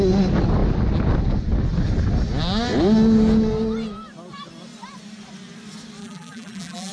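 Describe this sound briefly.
Youth 85cc two-stroke motocross bikes racing.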